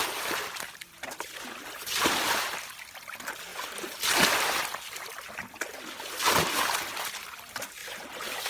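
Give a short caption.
A plastic bucket bailing muddy water out of a shallow pool.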